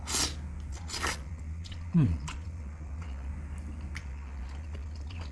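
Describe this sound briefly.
Close-up chewing and mouth sounds of a person eating chicken and mutton with rice by hand, with scattered sharp clicks over a steady low hum.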